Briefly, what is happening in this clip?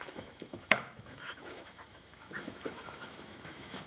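Two puppies, a Bearded Collie and a Bearded Collie/Bobtail mix, scuffling in play at close range, with scattered clicks and sharp knocks.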